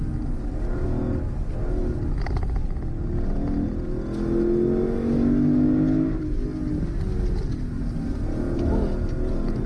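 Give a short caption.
Lexus LC500's 5.0-litre naturally aspirated V8, heard from inside the cabin under hard acceleration. The engine note rises in repeated pulls and drops back between them, over a steady low rumble of road noise.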